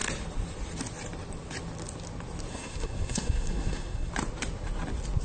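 Small scissors snipping through plastic packing tape on a cardboard shipping box, giving scattered sharp clicks and crackles of tape and cardboard.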